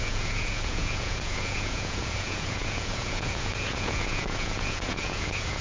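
Worn old-film soundtrack between lines of dialogue: a steady hum and hiss with a wavering high-pitched tone, and a run of faint clicks in the second half.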